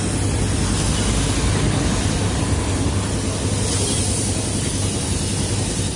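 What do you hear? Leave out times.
Compressed-air paint spray gun hissing steadily as it sprays automotive paint, over a steady low hum.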